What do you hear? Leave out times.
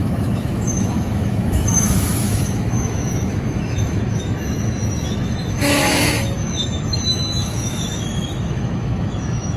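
NJ Transit MultiLevel coaches rolling past on the rails.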